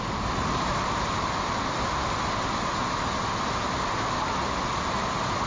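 Waterfall's water rushing steadily, an even unbroken noise.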